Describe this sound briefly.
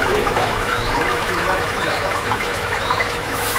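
Gas burner of a Beefmaker Pro high-temperature grill hissing steadily while it heats at full power.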